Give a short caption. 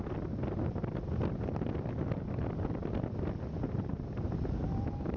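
Strong wind of 25–30 mph blowing across the camera microphone: a loud, low rushing noise with frequent short buffets.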